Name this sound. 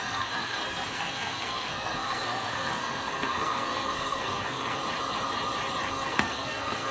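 heat gun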